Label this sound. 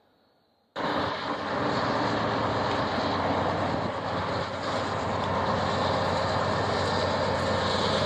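freight train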